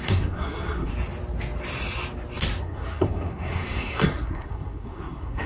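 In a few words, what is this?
sandpaper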